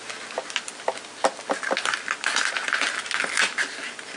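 Paper and cardstock being handled and pressed down onto a white card base: a scatter of light taps, clicks and rustles, busiest in the second half, with the sharpest click about three and a half seconds in.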